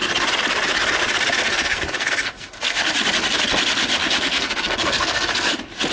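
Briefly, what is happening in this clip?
Sandpaper rubbed by hand along a curved laminated wood strip in quick back-and-forth strokes, smoothing a glued seam.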